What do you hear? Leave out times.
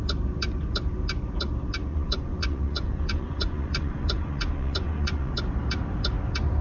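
Steady low rumble inside a moving car's cabin.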